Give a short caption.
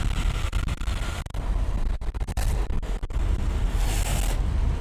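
Wind buffeting a moving camera's microphone at downhill speed, heavy and distorted, cutting out briefly many times, with the rumble of longboard wheels on asphalt.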